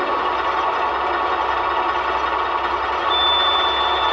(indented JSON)
{
  "title": "Tufo, The Train Between Altavilla and Benevento, Italy - sounds from the traintrip",
  "date": "2012-07-03 16:06:00",
  "description": "The beautiful train line between Benevento and Avellino in the rural area of Irpina is threatened to be shut down in October 2012. Also the line between Avellino and Rocchetta is facing its end. The closing of the rail lines is a part of a larger shut down of local public transport in the whole region of Campania. These field recordings are from travels on the train between Benevento-Avellino and are composed as an homage to the Benevento-Avellino -and Avellino-Rocchetta line.\nRecorded with contact mic, shotgun and lavalier mics.",
  "latitude": "41.01",
  "longitude": "14.82",
  "altitude": "229",
  "timezone": "Europe/Rome"
}